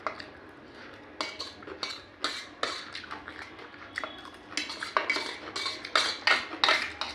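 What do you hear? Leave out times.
A metal utensil clinking and scraping against a stainless steel plate while scooping up chow mein noodles, in bursts of sharp clicks separated by quieter stretches.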